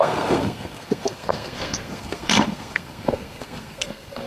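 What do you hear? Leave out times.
Sewing machine stitching in three runs, a short one, a longer steady one and another short one, while the binding is sewn around the bag's edge. Small clicks of fabric handling come in the pauses between runs.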